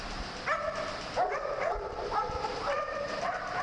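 Dogs barking and yipping in play: a quick run of short barks, about two a second, starting under a second in.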